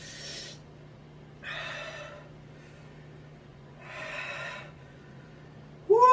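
A man breathing out hard through his mouth three times, about two seconds apart, the breath of someone fighting the burn of a very hot food.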